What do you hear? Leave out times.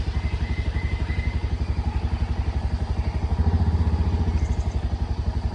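A small engine running steadily at idle with a fast, even putter.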